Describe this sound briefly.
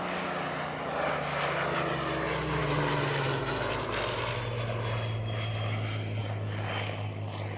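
Supermarine Spitfire LF Mk.Vb's Rolls-Royce Merlin V12 engine and propeller in a flypast.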